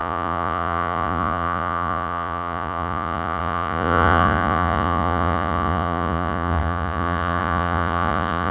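Quad bike (ATV) engine running under way with a steady high whine; it revs up briefly about halfway through. Light ticking comes in over the last few seconds.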